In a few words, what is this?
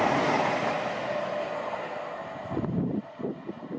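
train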